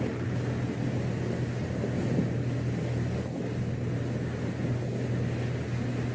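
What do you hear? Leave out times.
Engines of a 2002 Bayliner 4788 motor yacht running under way, a steady low hum, with wind and water rushing past.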